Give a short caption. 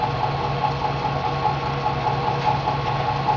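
Steady mechanical hum of the nanofiltration rig's feed pump keeping about 9.4 to 10 bar on the membrane module, with a few faint ticks along the way.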